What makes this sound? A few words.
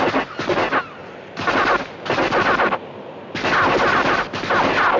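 machine gun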